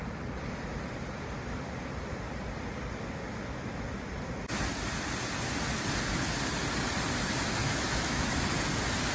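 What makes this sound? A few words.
waterfall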